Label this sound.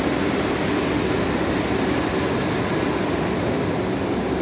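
subway train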